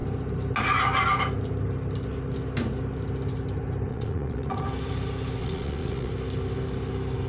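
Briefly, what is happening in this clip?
Raisins being roasted in a steel kadai on a gas stove.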